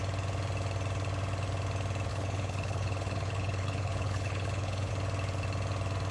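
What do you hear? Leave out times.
Small engine-driven water pump running steadily at a constant speed, pumping drilling water down the borehole.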